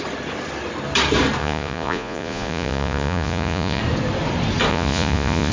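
Metal ladles clinking against a stainless steel mixing bowl as sauce and dressing are spooned onto seafood: a sharp clink about half a second in and another near the end. Under them a steady low rumble builds from about one and a half seconds in.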